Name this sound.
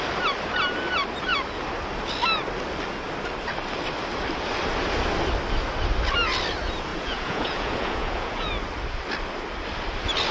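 gull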